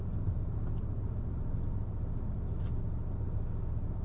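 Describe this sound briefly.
Heavy truck's diesel engine idling steadily, heard inside the cab, with a few light clicks.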